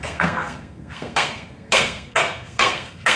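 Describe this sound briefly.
Sticks clacking against each other in a mock stick fight.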